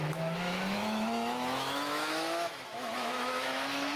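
Porsche 911 GT3 Cup race car's flat-six engine accelerating hard at full throttle, its pitch rising steadily. About two-thirds in the pitch drops at a quick upshift, then climbs again.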